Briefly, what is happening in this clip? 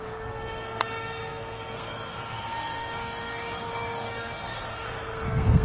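RC parkjet model of a Boeing ALCM cruise missile in flight, its electric motor and propeller giving a steady, slightly wavering whine.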